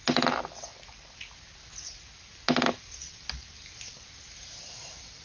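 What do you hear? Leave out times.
Three 9 mm steel balls dropped one at a time onto a wooden table, each landing with a sharp click and a brief rattle of bounces.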